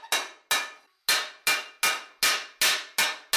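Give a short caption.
Hammer striking a steel punch against a red-hot spot on a steel helmet face mask to shape the relief.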